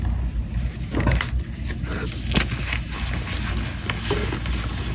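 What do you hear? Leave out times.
Soft reformed cornstarch chalk being squeezed and crushed by hand: a steady soft crumbling and rustling of powder, broken by a few sharp snaps as pieces crack apart.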